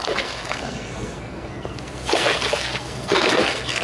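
A small jack pike thrashing at the surface at the bank's edge: a short splash early, then two louder splashes about a second apart near the end.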